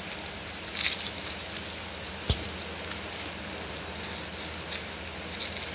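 Foil crinkle-ball cat toys crinkling in short bursts as a Siamese kitten grabs and bites them, the loudest burst about half a second in, with a single sharp click a moment later.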